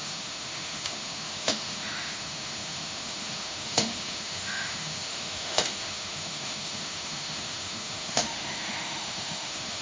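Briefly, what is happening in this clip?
Chicken-filled wheat-flour pastries deep-frying in hot oil in a pan: a steady sizzle, with occasional sharp clicks and pops.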